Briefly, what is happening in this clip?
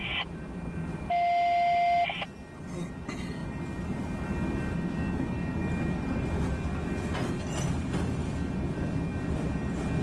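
Freight train's cars rolling steadily past a grade crossing, heard from inside a car.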